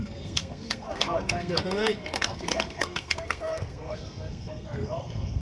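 Scattered hand-clapping from a few people, a dozen or so uneven claps over about three seconds starting just under half a second in, with people's voices chattering around it.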